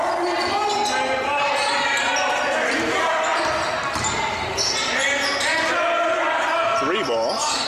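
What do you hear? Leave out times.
Basketball game sound in a school gym: the ball bouncing on the hardwood floor, with players, coaches and spectators talking and shouting throughout, all echoing in the large hall.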